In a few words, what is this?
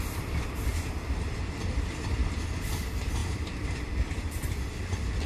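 passenger train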